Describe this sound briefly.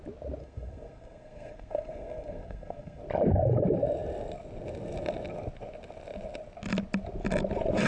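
Underwater recording of stones and gravel being dug through by hand on a riverbed: scraping and clicking of rocks against each other, with several loud dull knocks, over a steady muffled rush of water.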